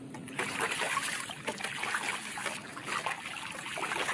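Shallow muddy water splashing and sloshing as a plastic toy hammer is dragged up out of it by hand, getting louder about half a second in.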